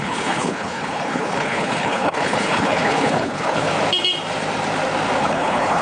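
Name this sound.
truck engine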